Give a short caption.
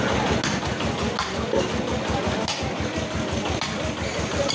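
Heavy butcher's cleaver chopping through a beef hind leg on a round wooden chopping block.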